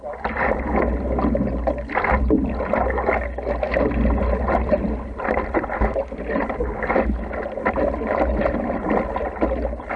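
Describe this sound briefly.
Water splashing and sloshing against a stand-up paddleboard as it is paddled, picked up close by a camera mounted on the board, with a continuous low rumble underneath.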